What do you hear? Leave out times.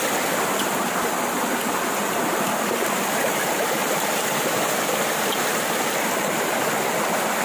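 A stream flowing steadily over a rocky bed, an even, unbroken water noise.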